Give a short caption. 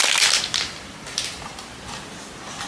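Blind-box figure packaging crinkling and tearing as it is unwrapped by hand, in several bursts.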